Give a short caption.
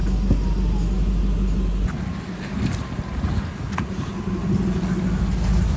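Toyota 4x4 truck driving on a rough dirt trail: steady engine and drivetrain rumble with a few sharp knocks.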